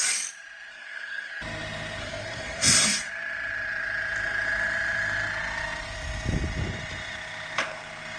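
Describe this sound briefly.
12-volt Woodland Mills automatic sawmill blade sharpener running, grinding the teeth and gullets of a bandsaw sawmill blade one tooth at a time.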